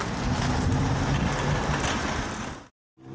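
Outdoor parking-lot ambience: a low, even rumble of wind and distant traffic with a few light clicks. About two and a half seconds in it cuts off to a brief silence, and a steady low hum follows.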